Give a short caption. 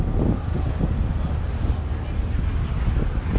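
A steady drone of aircraft engines, with a faint high whine slowly falling in pitch, under brief voices of people nearby. The parked B-17's propellers are still, so the drone is from other aircraft.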